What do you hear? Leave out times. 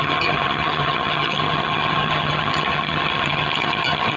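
Metal spoon and fork scraping and clinking against a ceramic plate of rice while eating.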